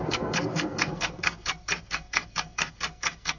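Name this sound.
ticking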